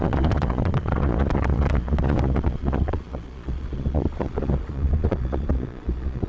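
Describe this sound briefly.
Wind buffeting a phone microphone held at an open car window, crackling hard over the low rumble of the car driving.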